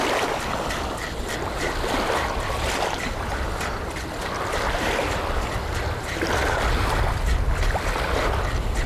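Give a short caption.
Wind buffeting the microphone over lapping shore water, a steady low rumble and hiss.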